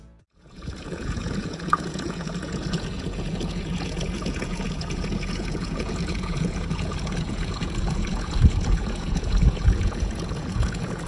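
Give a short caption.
A stream of water pouring steadily from a fountain's metal spout and splashing below.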